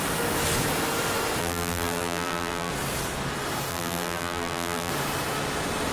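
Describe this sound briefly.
Electric motor and propeller of a Go Discover FPV model plane in flight, a steady whine under a loud rush of air over the onboard camera's microphone.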